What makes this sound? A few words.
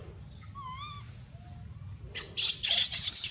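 rustling foliage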